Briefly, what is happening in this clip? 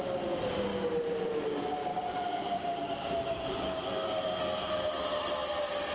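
Hokuso Railway 7300 series electric commuter train arriving in an underground station: steady rumble of wheels on rail.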